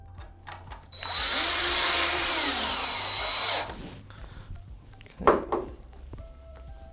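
Power drill with a nut-driver bit driving a 1/4-inch structural hex-head screw through a metal strap into a wooden joist for about two and a half seconds, its whine dropping in pitch as the screw snugs down, then stopping. A single thump follows a couple of seconds later.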